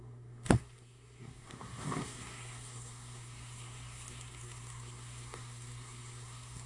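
A sharp knock about half a second in, then a handheld fidget spinner's bearing whirring faintly and steadily as it spins at speed.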